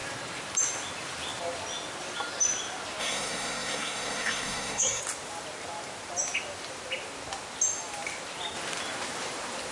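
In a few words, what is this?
shrimp peeling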